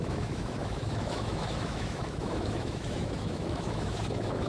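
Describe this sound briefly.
Wind buffeting the microphone over choppy open water, a steady rushing noise with the wash of small waves.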